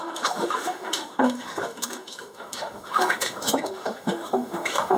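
A baby splashing and slapping bathwater in a kitchen sink: short, irregular splashes, several a second.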